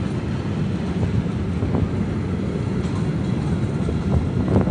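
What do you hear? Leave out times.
Passenger train coaches rolling past on the track: a steady rumble of wheels on rails.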